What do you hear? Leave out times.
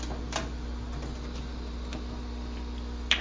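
A few scattered small clicks and taps of bench work, such as tools or a bottle being handled.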